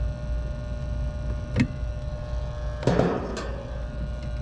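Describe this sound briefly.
A steady electrical hum runs under scattered clicks and taps as a screwdriver and wires are handled in a metal electrical disconnect box.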